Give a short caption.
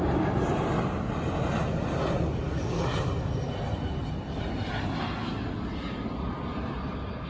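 Jet engines of an easyJet Airbus narrow-body airliner on final approach.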